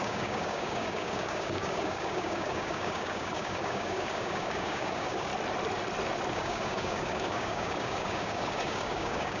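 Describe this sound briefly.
Small mountain stream running over rocks, a steady rush of water.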